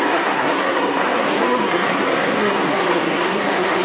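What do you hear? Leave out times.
Detroit Diesel 125 diesel generator set running at a steady speed: a loud, even drone with a few steady humming tones that does not change.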